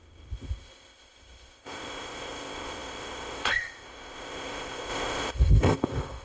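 Two rifle shots from a Ruger RPR in .338 Lapua Magnum, each a single sharp crack, about two seconds apart. A faint hiss lies between them, and low rumble follows the second.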